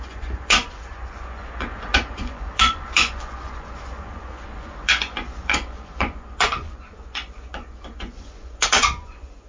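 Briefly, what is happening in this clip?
Steel hand tools working on the bolts of a Mazda Miata 1.6 engine bottom end during stripdown.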